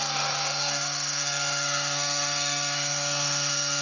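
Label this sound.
CNC router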